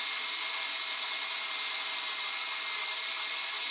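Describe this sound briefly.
Small metal lathe running with a steady whine that wavers slightly in pitch, a dumbbell part spinning in its chuck.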